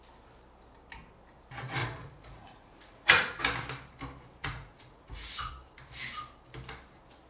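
Hands handling a laser engraver's metal gantry and braided cable sleeve: a series of short rubbing and sliding sounds, with one sharp click a little before halfway as the loudest.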